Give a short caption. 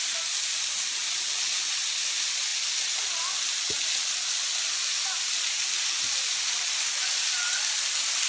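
Steady hiss of a thin waterfall's water falling over a rock overhang and splattering on the rocks below, with scattered light clicks of footsteps on rock.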